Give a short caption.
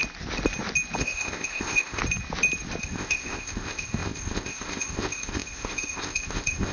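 Footsteps crunching and scuffing down a trail of dry fallen leaves, with a small bell jingling in time with the steps.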